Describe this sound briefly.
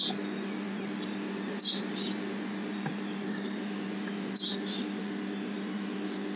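Computer keyboard being typed on.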